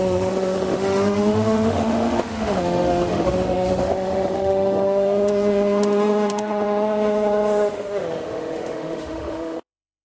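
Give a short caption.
Rally car engine revving hard through rises and falls in pitch as it comes on.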